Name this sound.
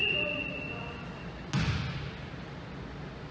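volleyball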